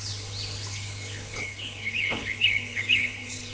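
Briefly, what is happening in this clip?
Small birds chirping repeatedly in quick, short calls, over a steady low hum.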